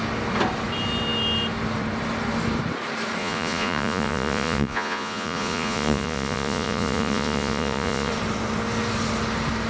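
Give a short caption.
Large Volvo crawler excavator's diesel engine running steadily under working load, with a constant hum, while it loads soil into a dump truck. A few short knocks of dirt and clods landing in the steel truck bed.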